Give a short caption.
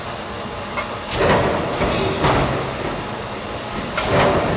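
Sheet-metal guillotine shear running steadily.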